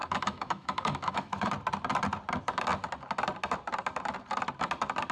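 Wire whisk clicking and rattling rapidly against the sides of a glass measuring cup as liquid is whisked.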